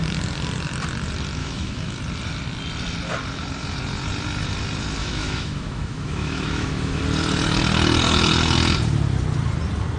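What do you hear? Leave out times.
Road traffic: motor vehicle engines running and passing.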